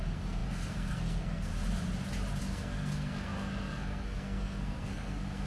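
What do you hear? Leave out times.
Steady low rumble with a level hum, background noise of an indoor shop.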